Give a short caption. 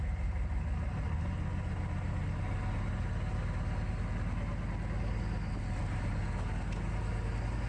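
The 6.5-litre turbo diesel V8 of a 1999 GMC 3500 pickup running as the truck drives, heard from beneath the chassis along with road noise.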